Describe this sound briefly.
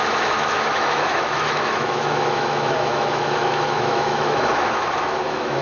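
Milling machine with an indexable face mill cutting a flat into a round metal block, a steady, dense cutting noise that swells and eases slightly a few times along the pass.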